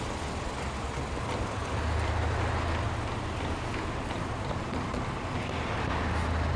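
Subaru Impreza Anesis 2.0i-S flat-four boxer engine idling steadily, heard at the exhaust outlet as a low, even exhaust hum. A few sharp clicks about five to six seconds in.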